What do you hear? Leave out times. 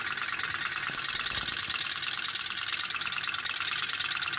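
Small glass-tube Stirling engine running on an alcohol-lamp flame, its flywheel and piston linkage giving a fast, steady run of light mechanical clicks.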